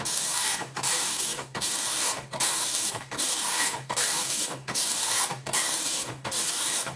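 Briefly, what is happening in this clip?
Panasonic KX-P1180 9-pin dot matrix printer printing in draft mode during its self-demo.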